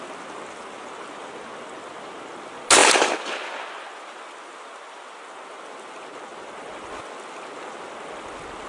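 A single gunshot from a shoulder-fired long gun about two and a half seconds in, sharp, with a short echoing tail. The steady rush of river rapids runs beneath it.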